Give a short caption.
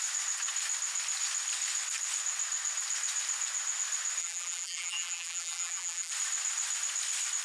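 A steady high-pitched trill, rapidly and evenly pulsing, insect-like.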